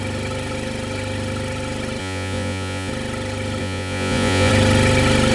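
Corken reciprocating LPG gas compressor running steadily as it draws vapour from the storage tank and pushes it into the transport, a continuous machine hum that grows louder about four seconds in.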